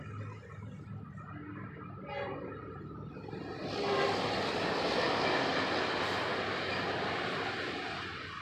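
Tri-Rail commuter train with bi-level coaches passing through a road crossing: a low rumble swells suddenly about three and a half seconds in into the loud rush of the train going by, then eases off toward the end.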